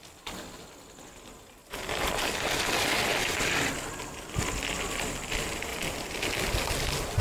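Riding noise from a bicycle in motion: a rustling, crackly haze with scattered clicks and rattles, starting about two seconds in after near silence.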